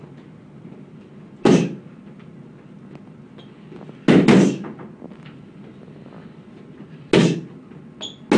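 Boxing gloves smacking into focus mitts during padwork, about eight sharp smacks, some single and some in quick combinations of two or three.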